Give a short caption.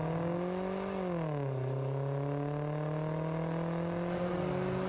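A 2018 Toyota Avanza's engine through an aftermarket catback exhaust with dual exits, revving and accelerating: the exhaust note climbs in pitch and drops back several times.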